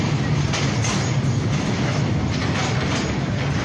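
Train carriage running across a steel truss bridge: a steady rumbling with a string of quick clacks from the wheels.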